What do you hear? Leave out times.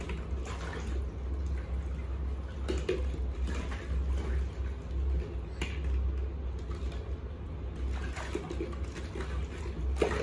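Water splashing and sloshing in a small inflatable paddling pool as a child's hands and floating plastic rings and balls move through it, with a steady low hum underneath.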